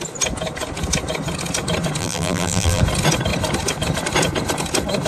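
Stationary diesel water-pump engine with twin flywheels being turned over by hand crank: a mechanical clatter of uneven clicks over a low rumble. It grows louder about two and a half seconds in.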